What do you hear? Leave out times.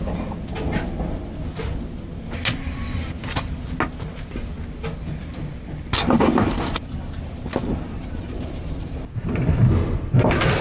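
Small pine toy parts handled and fitted together by hand.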